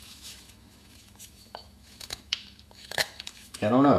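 Carving knife taking a few short, quiet slicing cuts into a basswood block, heard as scattered crisp ticks with pauses between them.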